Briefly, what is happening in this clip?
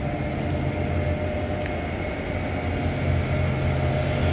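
A steady, low engine-like rumble with a faint steady hum above it, slowly growing a little louder.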